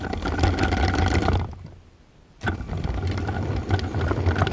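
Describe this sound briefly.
Lego train's electric motor whirring, with its wheels rumbling along the plastic track, heard close up from on board.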